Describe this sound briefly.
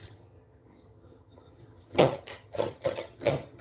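Kitchen knife shredding raw cabbage on a plastic chopping board.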